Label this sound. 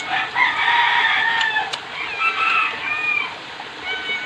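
rooster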